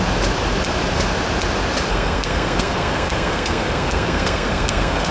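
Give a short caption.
Sperm whale regular echolocation clicks picked up by a deep-water hydrophone.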